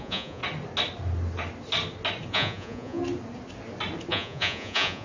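Hairdressing scissors snipping through hair at the nape in a quick run of crisp snips, with a short pause a little past halfway.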